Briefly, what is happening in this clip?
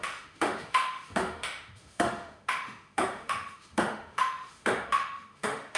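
A table tennis rally on a wooden dining table.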